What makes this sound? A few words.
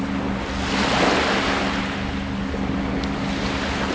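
waves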